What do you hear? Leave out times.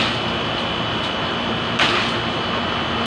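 Bolo machete chopping into tree branches.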